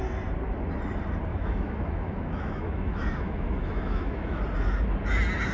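A bird calling in several short calls, the longest and loudest near the end, over a steady low rumble.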